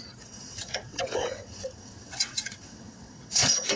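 Metal clicks and clinks of a 13 mm wrench working on the cambelt tensioner bolt as it is loosened. There is a sharp click at the start and a louder, slightly ringing clatter of metal near the end.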